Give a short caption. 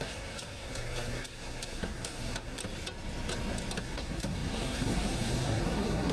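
Compressed-air undercoating spray gun hissing as it fogs Fluid Film oil into a truck door's drain hole.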